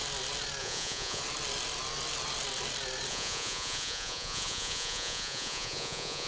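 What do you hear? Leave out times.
Small electric motor and plastic gears of a K'nex toy car whirring steadily, with a whine that wavers up and down in pitch.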